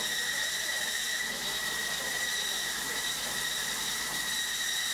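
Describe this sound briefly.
Diamond wire saw running steadily as it cuts through copper melting-furnace residue: a steady high-pitched whine over an even hiss.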